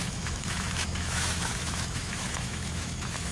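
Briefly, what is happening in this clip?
Fresh banana leaf rustling and crinkling as it is rolled by hand around shredded tobacco, in several soft bursts.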